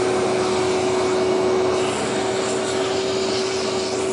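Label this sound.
shop vacuum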